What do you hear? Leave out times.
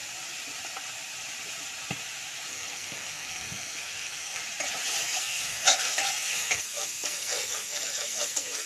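Spiced masala sizzling in an aluminium kadai over a wood fire while a steel spatula stirs and scrapes the pan.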